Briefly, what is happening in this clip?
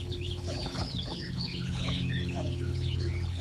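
Birds chirping in scattered short calls over a steady low hum.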